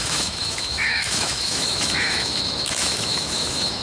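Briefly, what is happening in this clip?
Sharp clicks and leaf rustles as a hand moves through the leaves and branches of a peach tree, over a steady high-pitched tone.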